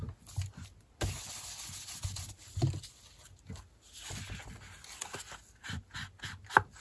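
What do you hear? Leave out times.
Foam sponge dauber rubbing ink around the edges of embossed cardstock laid on paper: a faint scratchy rubbing.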